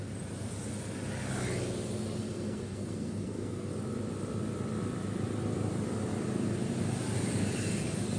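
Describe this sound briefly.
Motorcycle running at riding speed in city traffic, a steady low rumble with road and wind noise.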